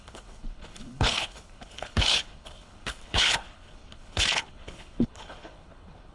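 A series of six sharp knocks, roughly a second apart, each followed by a short crunch or scrape, over a low rumble.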